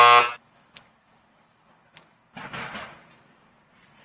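Electric answer buzzer on a game board sounding once, a harsh buzz of about half a second as the button is pressed. A softer, noisy sound follows about two and a half seconds in.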